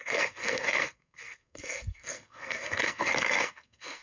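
A hand stone rubbed back and forth over dry sorghum grain spread on a leather hide, making repeated gritty scraping, crunching strokes.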